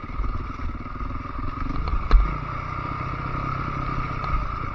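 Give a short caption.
Enduro dirt bike engine running under load on a rough forest trail, the revs swelling and easing as the rider works the throttle. Clatter and knocks from the bike over bumps.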